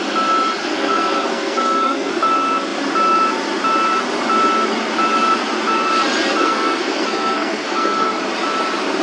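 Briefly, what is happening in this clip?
Crawler excavators working in mud, diesel engine and hydraulics running steadily.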